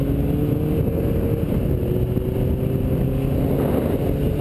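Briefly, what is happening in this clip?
Suzuki GS850's air-cooled inline-four engine running under way, with heavy wind noise buffeting the microphone.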